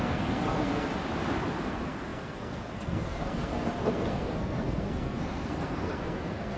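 Ocean surf breaking and washing up the sand in a steady rush, with wind on the microphone.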